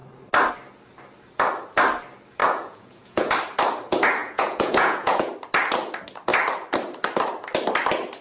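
A slow clap: single hand claps spaced about a second apart, speeding up as more people join, until several people are clapping quickly and overlapping.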